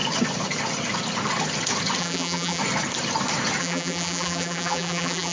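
A few faint clicks of an African grey parrot's beak chewing on a plastic pen, over a steady hiss.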